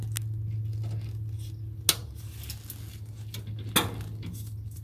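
Snips cutting off the excess of nylon radiator-fan mounting pins: two sharp snaps a couple of seconds apart, over a steady low hum.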